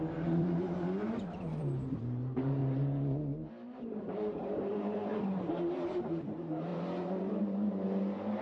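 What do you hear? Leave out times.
Ford Escort RS Cosworth rally car's 2.0-litre turbocharged four-cylinder engine under hard acceleration, its pitch rising and falling with throttle and gear changes.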